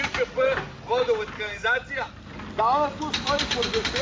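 A man talking, in short phrases with brief pauses; no other sound stands out.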